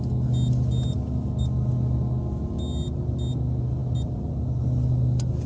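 Steady low machine hum from running HVAC equipment. Two brief clusters of short high-pitched beeps from a multimeter's continuity tester come about a second in and again around three seconds in.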